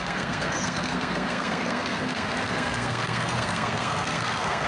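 Rivarossi HO-scale model Allegheny steam locomotive running on track: a steady whir of its motor and wheels rolling on the rails, growing a little louder as it passes close.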